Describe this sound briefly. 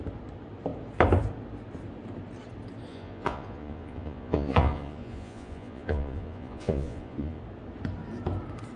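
Hands handling a cardboard product box: irregular knocks, taps and scrapes as the box is turned and lifted.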